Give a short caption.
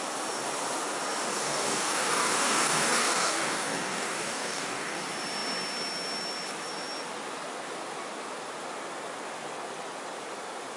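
Vehicles driving slowly through street floodwater, their tyres churning up a steady wash of splashing water.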